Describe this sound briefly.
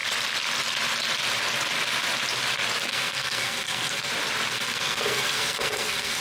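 Sliced onions frying in hot oil in a nonstick pan.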